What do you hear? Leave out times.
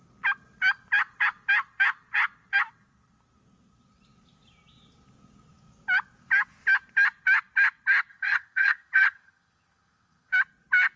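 Turkey yelping on a mouth call.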